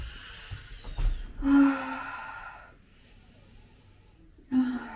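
A pregnant woman's heavy breathing and sighing through a labour contraction: long noisy exhales, with a short voiced sigh about two seconds in and another near the end.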